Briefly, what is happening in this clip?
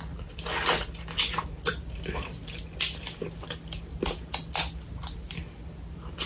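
Close-miked eating of boiled crawfish: a scatter of sharp cracks and clicks as shells are broken, with chewing between.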